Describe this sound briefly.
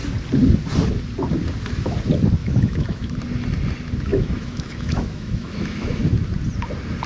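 Water sloshing and splashing at the side of a boat as a bass is let go, with irregular small knocks and clicks from handling on the boat and faint wind on the microphone.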